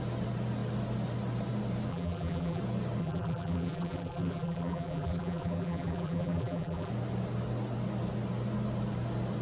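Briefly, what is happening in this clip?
Gravity-feed air spray gun hissing in bursts as the trigger is pulled, laying waterborne wood stain onto a cabinet door in a single pass: several short bursts.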